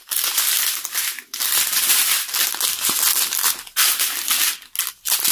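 Small plastic bags of diamond-painting drills crinkling as they are handled and sorted, in several bursts with short pauses between them.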